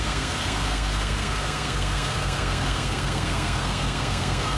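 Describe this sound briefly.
Late 30-series Toyota Celsior's 4.3-litre V8 idling steadily, its sound sitting low.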